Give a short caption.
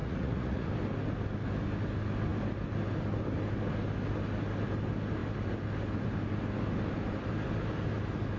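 Bajaj Pulsar N160's single-cylinder engine running at a steady highway cruise, an even hum that holds without revving up or down, heard from the rider's position.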